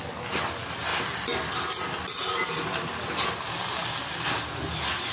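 Perforated steel spatula scraping and stirring potatoes and fenugreek leaves in a kadhai, with a low sizzle of the vegetables frying. The scrapes are loudest about one and a half to two and a half seconds in.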